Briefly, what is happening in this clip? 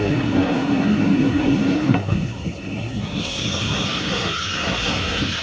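Automatic-tool-change CNC router.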